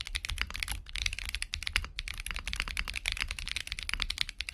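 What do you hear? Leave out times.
Continuous fast typing on a mechanical keyboard fitted with stock, unlubricated Akko Cream Blue tactile switches and a polycarbonate plate without the silicone pad, giving a super creamy keystroke sound with a few short pauses.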